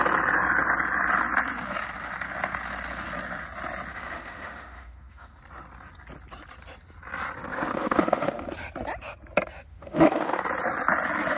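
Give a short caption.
Skateboard wheels rolling on asphalt as a small dog pushes and rides the board, a rough rolling noise that swells and fades.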